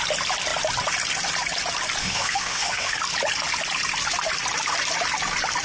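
Water trickling and splashing over wet pebbles in a small homemade fountain, a steady patter of many small drops.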